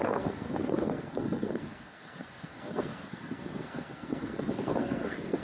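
Indistinct voices of several people talking, with wind buffeting the microphone. There is a brief lull about halfway through.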